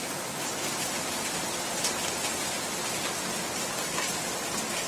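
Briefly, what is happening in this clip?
Steady rain falling on pavement and trees, an even hiss with occasional sharper drip taps.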